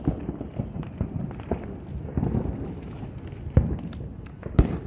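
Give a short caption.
Consumer fireworks going off all around: a steady crackle of pops and small bangs.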